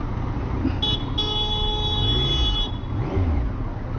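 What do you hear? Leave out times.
Yamaha MT-09's three-cylinder engine running low in slow stop-and-go traffic.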